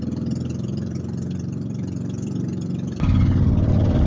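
Engine of a bangka outrigger boat running steadily while the boat is under way. About three seconds in, the sound turns much louder and stays that way.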